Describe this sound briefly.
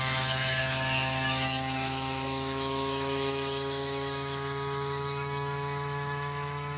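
Zanon 160 T drum wood chipper running off a tractor's PTO with a steady hum.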